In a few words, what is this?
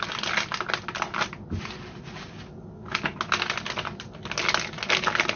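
plastic bag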